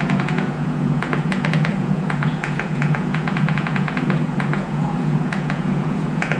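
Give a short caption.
Plastic buttons on a TV set-top box remote control clicking faintly in quick runs of repeated presses, the arrow keys stepping across an on-screen keyboard, over a faint steady hum.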